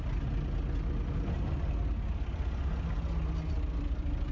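UTB 445 tractor's diesel engine running steadily as the tractor moves along, heard loud from inside its cab.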